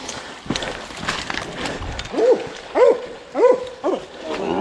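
Deer-tracking bay dogs barking at a wounded buck they are holding at bay: a quick run of about five short barks, each rising and falling in pitch, coming in the second half.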